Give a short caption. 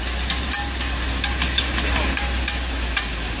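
Food sizzling and frying on a flat-top griddle, with many sharp clicks and scrapes of a metal spatula and tongs against the hot plate.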